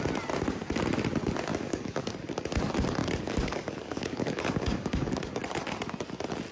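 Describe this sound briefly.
Many New Year's Eve fireworks and firecrackers going off at once: a dense, unbroken barrage of bangs and crackling with no pause.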